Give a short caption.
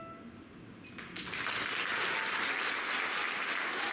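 The last notes of a mallet percussion instrument and piano ring out and fade.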